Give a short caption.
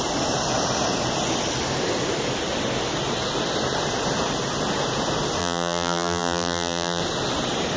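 A waterfall plunging into a rock-walled pool: a steady, unbroken rush of falling water.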